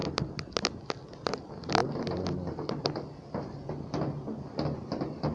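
Water dripping irregularly onto hard surfaces and puddles after heavy rain: a run of sharp taps and plinks, several a second, over a low steady background hum.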